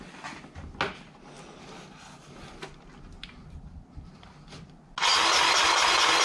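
Battery-powered grease gun running in two bursts of about a second each, pumping grease into the zerk of a John Deere 2320's drive-shaft U-joint, with quiet handling before it.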